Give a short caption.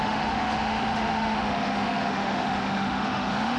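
Robart R780 seven-cylinder radial model engine on a scale Fairchild PT-23 running at idle.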